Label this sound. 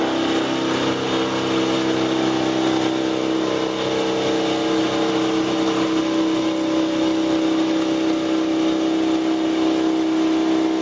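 lathe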